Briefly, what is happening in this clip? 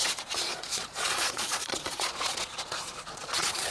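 Paper or cardboard being handled.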